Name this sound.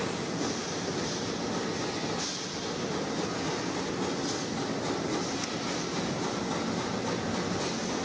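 factory machinery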